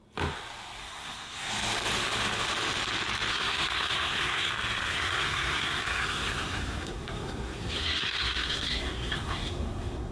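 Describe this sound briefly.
A thin chocolate crepe sizzling in a hot square nonstick frying pan just after being flipped.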